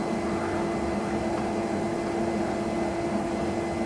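A steady mechanical hum with a constant low tone under an even whir.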